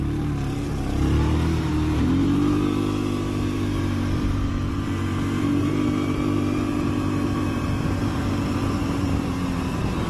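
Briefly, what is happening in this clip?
Triton Quad 700 4x4 ATV engine heard from the rider's seat.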